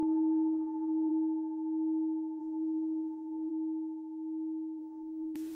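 A singing bowl struck once, ringing on with a slow, even wavering in loudness as it gradually fades. Near the end a faint background hiss comes in under the still-sounding tone.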